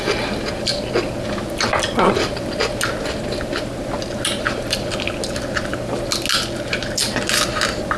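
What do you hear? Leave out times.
King crab leg shells cracking and snapping as they are broken open by hand, with close-miked chewing: many sharp, irregular cracks and clicks.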